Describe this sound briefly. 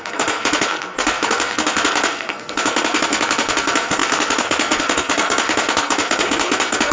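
Dye NT paintball marker firing fast, even strings of sharp pops.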